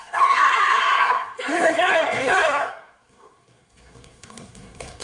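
Actors' voices crying out and screaming without words: short high cries, then two long loud screams that die away about two and a half seconds in. Faint shuffling footsteps on the stage follow.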